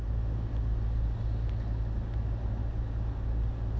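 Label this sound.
car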